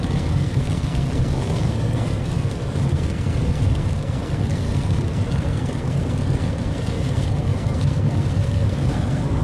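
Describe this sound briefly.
Inside a vehicle's cabin while driving in rain: a steady low engine and tyre hum on a wet road, with rain on the windshield.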